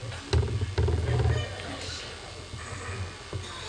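Indistinct voices in a large room, with a sharp click about half a second in followed by a loud low thudding rumble that lasts about a second.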